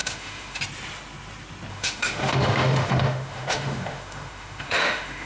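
Metal tongs tossing spaghetti in a frying pan, clicking and scraping against the pan. There are scattered light ticks, a busier clatter in the middle, and one sharp clack near the end.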